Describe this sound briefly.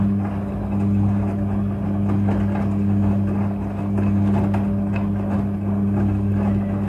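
Midea front-loading washing machine in its wash cycle: the drum motor hums at a steady pitch while wet clothes tumble and rustle in the drum.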